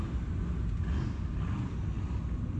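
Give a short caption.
Jeep Wrangler Rubicon engine revving up and falling back again and again as it crawls up a steep muddy ledge.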